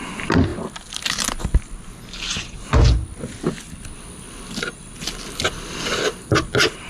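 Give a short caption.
A knife cutting a flounder's head off on a cleaning table, with scattered sharp knocks and crunches.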